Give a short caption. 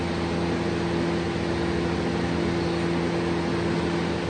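A running machine giving a steady hum with several constant tones, unchanging throughout.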